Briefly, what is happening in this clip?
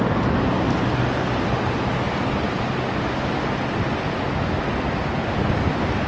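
Wind rushing over a camcorder microphone at the riverside, over a steady low engine hum.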